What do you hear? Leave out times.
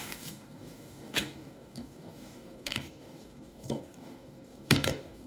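Glue bottles and license plates being handled and set down on a wooden table: about six scattered knocks and clacks.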